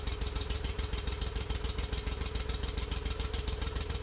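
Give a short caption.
Ford 3550 industrial tractor's three-cylinder gasoline engine running, with an even rapid pulsing.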